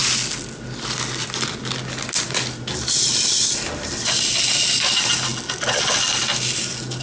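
Small plastic zip bag of round resin diamond painting drills crinkling as it is opened, then the drills tipped into a ridged plastic tray and shaken to settle into rows, a soft rattling hiss. A single sharp click comes about two seconds in.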